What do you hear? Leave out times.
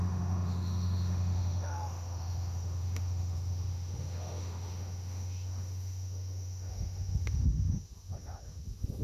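Crickets or other insects chirring steadily in a grassy field.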